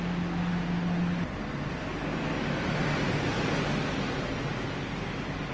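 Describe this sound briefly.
Street traffic: motor vehicle engines running and cars passing on a city road.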